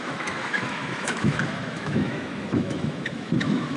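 Badminton rally on an indoor court: a series of sharp racket strikes on the shuttlecock and heavier thuds of players' footwork and lunges, over a steady murmur of the arena crowd.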